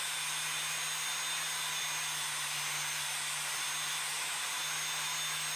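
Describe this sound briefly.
Angle grinder running continuously, grinding rust off the steel head of an antique hatchet and throwing sparks: a loud, steady grinding hiss over the motor's high whine.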